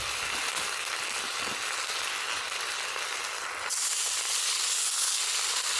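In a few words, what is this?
frying pan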